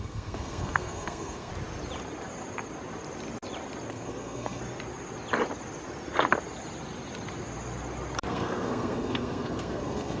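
An insect's steady high-pitched trill, with two sharp clicks about five and a half and six and a half seconds in.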